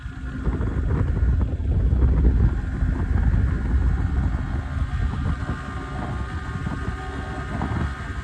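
Wind buffeting the microphone of a Yamaha R15 sport bike at speed, with its single-cylinder engine running steadily at high revs underneath. Loudness dips briefly at the very start, then holds level.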